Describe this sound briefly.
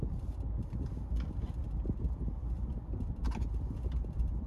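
Steady low rumble of road and engine noise inside a moving Jeep Wrangler's cabin.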